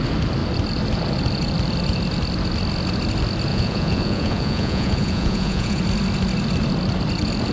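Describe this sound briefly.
Motorcycle ridden at speed on a race track: a steady engine note under a dense rush of wind and road noise, with no sharp changes.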